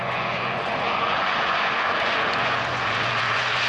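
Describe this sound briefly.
Alenia C-27J Spartan's twin Rolls-Royce AE 2100 turboprops and six-bladed propellers droning on landing approach with gear down. A steady low propeller hum sits under a rushing engine noise, and both grow louder as the aircraft comes closer.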